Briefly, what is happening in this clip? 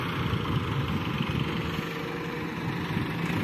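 Diesel engines of a Daewoo wheeled excavator and a farm tractor running steadily while the excavator works loading soil.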